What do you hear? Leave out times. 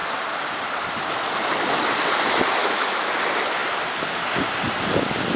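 Caribbean Sea surf: waves breaking on the reef offshore and washing in among the rocks at the water's edge, a steady rushing noise that swells and eases a little.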